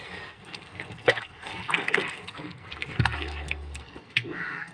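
A hand stirring and squeezing watery cattle feed mash in a bucket, with uneven sloshing, splashing and squelching.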